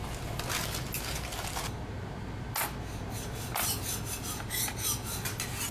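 Metal spoon on a ceramic dessert plate: two sharp clinks about a second apart, then a run of short scrapes as it digs through ice cream on the plate.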